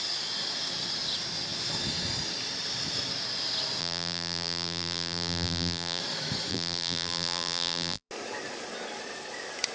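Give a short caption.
Steady hiss from a single-burner LPG gas stove under a pot of boiling fish gravy, with gusts of wind rumbling on the microphone.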